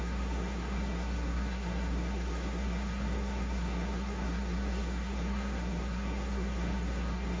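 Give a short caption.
Steady electrical mains hum on the audio line, with a faint hiss behind it and no change throughout.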